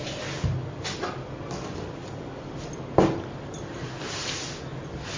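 Hands handling and smoothing a net-and-satin frock on a table: soft swishing and rustling of the fabric, with a light knock a little over three seconds in.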